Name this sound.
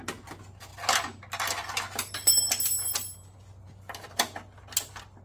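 hand tools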